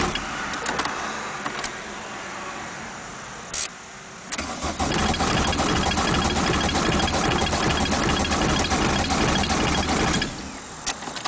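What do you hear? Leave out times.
1981 Volkswagen Rabbit diesel being cranked on the starter in three long bursts with pauses between, the engine not catching. The car has sat unused for about four months.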